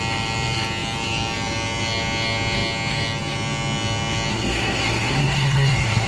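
Electric hair trimmer running with a steady buzz while it edges the hairline around the ear.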